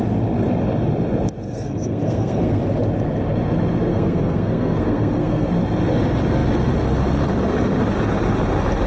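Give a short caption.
Scania semi-truck's diesel engine running as it passes close by, with traffic noise.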